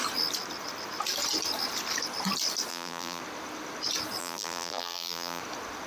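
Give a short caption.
Insects chirring steadily in a high, pulsing drone.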